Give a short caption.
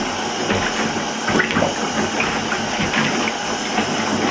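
Water running steadily into a bathtub, with small splashes and drips as sneakers shift in the shallow water.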